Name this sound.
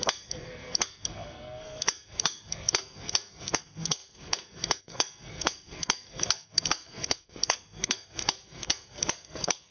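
hammer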